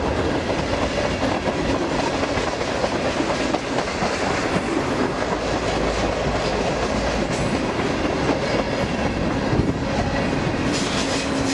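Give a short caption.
Freight cars of a long mixed freight train (gondolas, autoracks and covered hoppers) rolling past close by: a steady loud rumble with a constant clatter of steel wheels on the rails.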